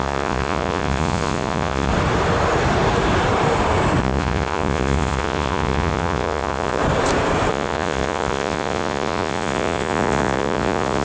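Steady, even rushing noise of jet aircraft, with no change in pitch or level.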